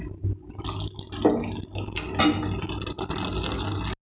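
Steel spatula stirring and scraping thick chicken masala in a metal pan: irregular scrapes and clinks of metal on metal. The sound cuts out completely near the end.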